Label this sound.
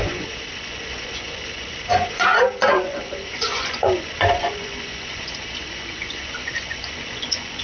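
pouring wax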